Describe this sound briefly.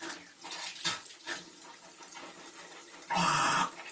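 Tap water running into a bathroom sink, with splashing and small knocks.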